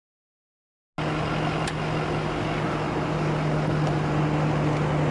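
Dead silence for about two seconds, then a parked car idling with a steady low hum under outdoor background noise. A sharp click comes shortly after the sound starts, with a few faint ticks later.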